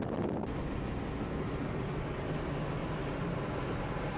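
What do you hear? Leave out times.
Car driving along a road, heard from inside the moving car: steady road and wind noise.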